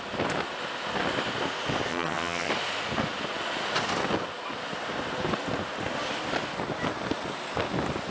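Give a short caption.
Road noise from a moving vehicle with wind buffeting the microphone. Frequent short knocks and rattles run through it.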